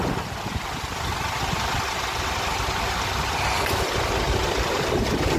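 Steady low rumble of motor vehicles idling at the closed crossing, with wind on the microphone, slowly growing louder; a single sharp click about three and a half seconds in.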